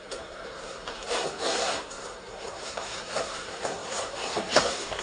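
Zip of a padded cricket bat cover being pulled open in a series of short pulls, the loudest about one and a half seconds in, with the cover rubbing as the bat is handled.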